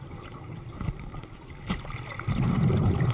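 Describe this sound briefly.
A scuba diver breathing through a regulator underwater.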